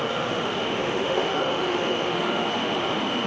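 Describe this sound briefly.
PVC foam board extrusion line running.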